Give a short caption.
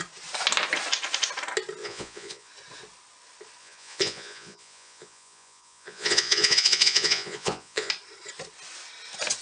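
Close handling noise of plastic and metal objects being picked up and set down.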